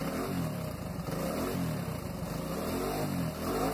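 Motorcycle engine being revved up and down about four times, its pitch rising and falling with each blip of the throttle.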